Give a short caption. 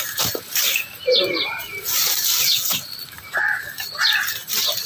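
Dry garlic stalks and straw rustling and crackling in irregular snaps as they are handled and picked through by hand.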